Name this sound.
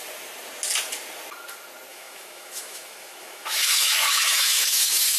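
scissors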